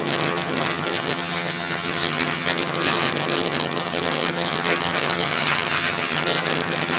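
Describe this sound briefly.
LEGO City Freight Train (60336) running on plastic track: its battery-powered train motor hums while the wheels rattle over the plastic rails.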